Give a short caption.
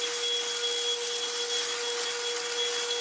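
Black+Decker BDH2000PL 20-volt cordless handheld vacuum switched on with a click.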